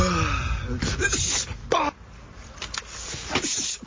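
A young man's gasp, a short cry falling in pitch, then breathy exhales, one of them a sigh.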